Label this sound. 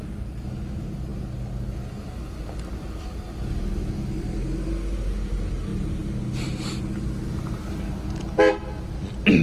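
car horn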